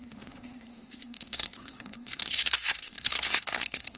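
Plastic wrapper of a 1991 Topps Traded baseball card pack crinkling and tearing as it is ripped open by hand. It starts about a second in and gets louder and denser past the halfway point.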